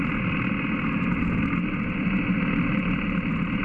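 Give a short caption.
BMW GS boxer-twin motorcycle engine heard from the bike, first running on the road with a hiss of wind rush.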